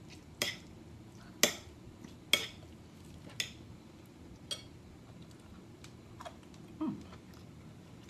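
A metal fork clinking against a ceramic bowl as food is stirred in it, about one sharp clink a second for the first few seconds, then a few fainter ones.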